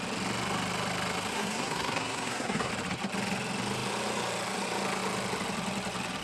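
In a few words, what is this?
reciprocating saw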